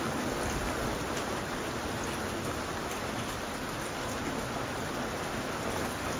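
Steady rain falling: an even hiss with faint scattered drop ticks.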